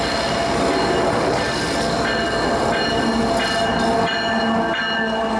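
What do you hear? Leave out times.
Union Pacific freight train approaching: diesel locomotives running and steel wheels on rail.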